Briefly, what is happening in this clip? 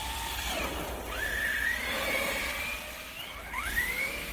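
Traxxas Slash 4x4 RC car's electric motor whining, its pitch rising sharply each time the car accelerates and falling as it lets off, over and over in quick bursts.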